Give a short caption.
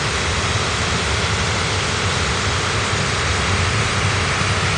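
Floodwater rushing steadily across a highway and spilling between guardrail posts: an even hiss over a low rumble.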